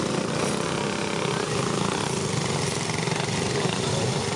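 A field of small go-kart engines running together, a steady mechanical drone with no breaks.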